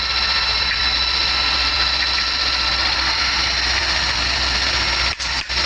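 Steady mechanical drone of running machinery, with a high hiss and a low hum. It cuts out briefly three times near the end.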